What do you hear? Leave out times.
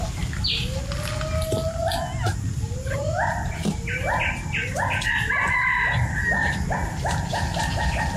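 A bird calling: a few drawn-out rising whistles.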